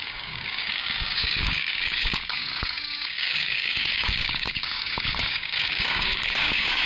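Fireworks going off: continuous crackling with many sharp bangs and pops, growing louder about one and a half seconds in and again about three and a half seconds in.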